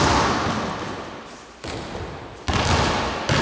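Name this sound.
basketball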